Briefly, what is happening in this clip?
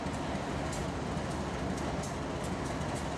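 Covered hopper cars of a freight grain train rolling past at steady speed: continuous wheel-on-rail rumble with frequent sharp clicks.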